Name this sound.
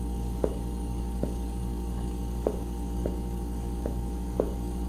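mains hum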